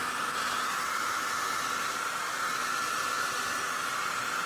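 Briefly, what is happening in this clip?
Hair dryer running steadily: a continuous rush of blown air with a faint steady whine riding on it.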